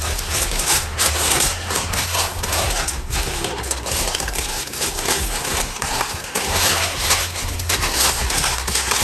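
Heavy-duty aluminum foil crinkling and crackling continuously as hands press and crumple it into a baking dish and around its rim.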